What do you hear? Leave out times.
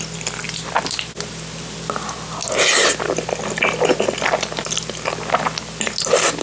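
Close-miked eating of meat-sauce spaghetti: wet chewing and smacking.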